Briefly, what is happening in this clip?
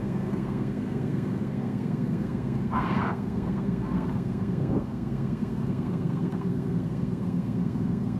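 A ferry's engine drones steadily under way, with wind on the microphone.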